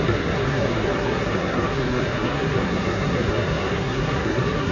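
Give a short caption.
Steady industrial drone of a coal-fired thermal power station's machinery.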